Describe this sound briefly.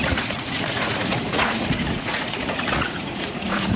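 Wind buffeting the microphone, mixed with irregular crunching and crackling of footsteps on gravel.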